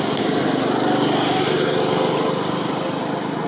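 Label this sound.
distant engine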